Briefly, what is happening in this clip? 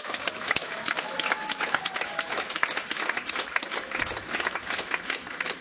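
Theatre audience applauding: many hands clapping in a dense, continuous patter that holds steady throughout.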